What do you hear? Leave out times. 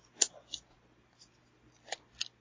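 Short, sharp snips and crinkles of wrapping being undone from a double-wrapped item, about six separate sounds at irregular intervals.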